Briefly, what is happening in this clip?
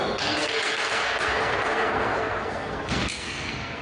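Basketball game sounds in an echoing sports hall: many short, high squeaks of sneakers on the court floor, a ball bouncing, and players' voices.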